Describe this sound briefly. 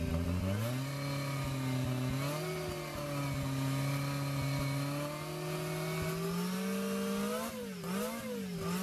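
Lancia Delta S4 Group B car's twin-charged 1.8-litre four-cylinder engine running stationary, first at a lumpy, pulsing idle.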